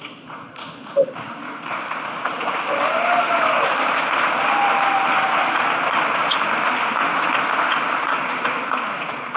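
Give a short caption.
An audience applauding.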